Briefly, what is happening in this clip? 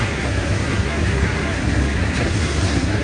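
Automatic powder coating line running: a steady, loud low drone of machinery with an even hiss of air over it.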